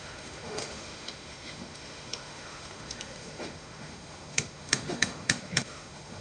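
A quick run of five sharp clicks, about four a second, a little past the middle, over scattered fainter ticks and a steady high thin whine.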